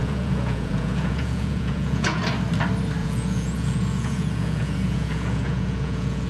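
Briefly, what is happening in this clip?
Two hydraulic excavators, a Hitachi EX200-5 LC and a Sumitomo SH120 long reach, running their diesel engines steadily while digging.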